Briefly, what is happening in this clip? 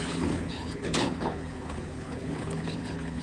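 A Timberwolf Pro HD XL firewood processor running steadily, its engine and hydraulics droning, while split firewood tumbles off the conveyor onto the pile with loud wooden knocks and clatters several times.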